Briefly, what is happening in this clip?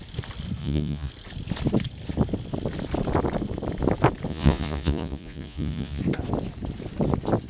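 Mountain bike riding fast over a rough dirt trail covered in dry leaves: a steady rumble of tyres on the ground, broken by many irregular sharp knocks and rattles as the bike jolts over bumps.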